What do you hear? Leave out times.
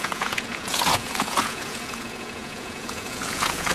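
Green apples being crushed under a slowly rolling car tyre on asphalt: a string of loud, sharp cracking crunches as the fruit splits and bursts, some coming close together.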